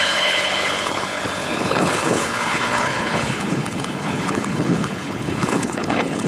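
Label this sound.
garbage truck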